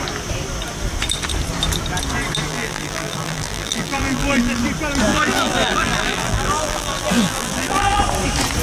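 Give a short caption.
Scattered shouts and calls from players and spectators at a rugby league match.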